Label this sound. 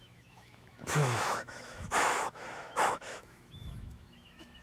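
breathing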